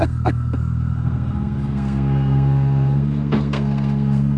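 Ventrac compact tractor's engine running steadily, a low even hum whose note shifts slightly about two seconds in.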